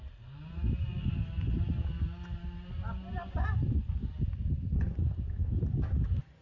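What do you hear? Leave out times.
Heavy, uneven low rumble of a microphone being carried by someone walking outdoors, with footsteps and faint voices in the background.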